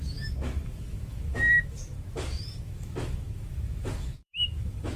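Female white-rumped shama giving a few short, separate whistled calls; the loudest is a brief steady whistle a little under two seconds in. A low hum runs underneath.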